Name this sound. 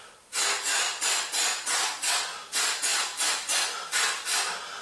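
breathing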